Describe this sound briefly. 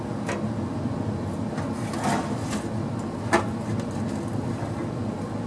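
A homemade chip tray cut from old shelving, loaded with metal turnings, being slid out from under a mini lathe and lifted. It gives a few light knocks and scrapes.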